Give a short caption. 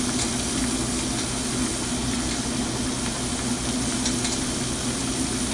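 Shrimp and mushrooms sizzling in a frying pan, a steady hiss with a few faint pops scattered through it, over a low steady hum.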